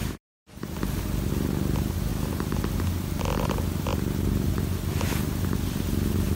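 Domestic cat purring steadily and softly while its chin and head are rubbed. The purr drops out completely for a moment just after the start.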